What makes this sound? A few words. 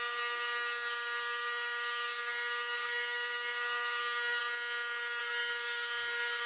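rotary tool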